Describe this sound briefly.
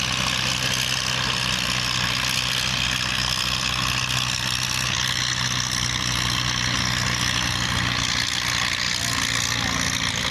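Antique tractor engine running steadily under heavy load as it drags a weight-transfer pulling sled, its note wavering slightly.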